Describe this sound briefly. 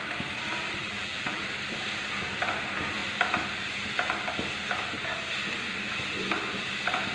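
Sliced onions sizzling in oil in a nonstick saucepan as they are sautéed to soften, stirred with a spoon that scrapes and taps irregularly against the pan.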